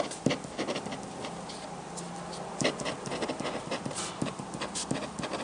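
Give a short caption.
Irregular light taps and scratches of desk work, with small clusters of sharper clicks, over a steady quiet room background.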